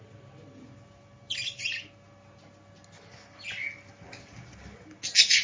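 Budgerigars chirping in three short, high-pitched bursts about two seconds apart.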